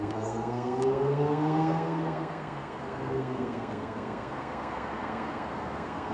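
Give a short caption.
Underfloor diesel engines of a pair of Class 221 Super Voyager units approaching at low speed.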